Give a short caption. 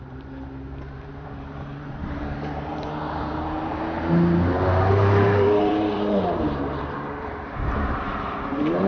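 Infiniti Q50 Red Sport's twin-turbo V6, fitted with a Helmholtz exhaust, accelerating past.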